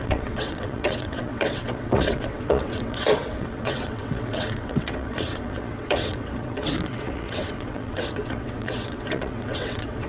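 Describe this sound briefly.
Hand ratchet with an 8 mm socket clicking on its back-strokes as it loosens a battery mounting bolt.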